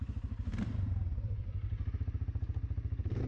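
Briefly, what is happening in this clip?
CFMoto ATV engine idling with an even, fast pulse just after starting.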